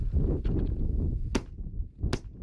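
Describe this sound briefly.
Wind buffeting the microphone in uneven gusts, with the swish of steps through dry grass.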